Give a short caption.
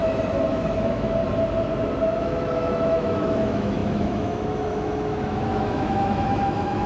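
Deutsche Bahn ICE electric multiple unit pulling out and gathering speed: the drive whine rises slowly in pitch, over a steady rumble of wheels on rail.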